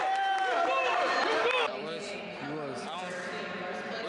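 People's voices, high loud calls or exclaiming in the first two seconds, then quieter talk over a background murmur of a crowd in a large hall.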